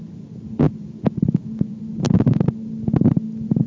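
A steady low hum with a run of close, sharp knocks and clicks over it, singly and then in quick clusters, typical of a camera being handled as the recording is stopped.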